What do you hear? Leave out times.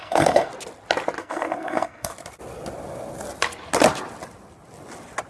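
Skateboard on rough concrete: wheels rolling, broken by several sharp clacks of the board striking the ground.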